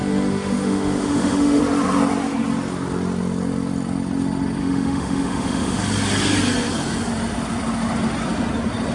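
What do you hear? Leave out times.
Heavy diesel truck engine running under way, its pitch rising and falling as it pulls, with other traffic passing close by several times.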